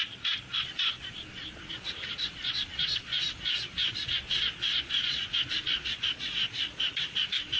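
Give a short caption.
Frogs calling.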